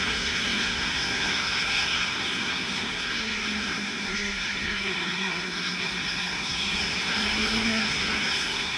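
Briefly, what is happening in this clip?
Snowmobile engine running at a steady cruising pace under a steady hiss.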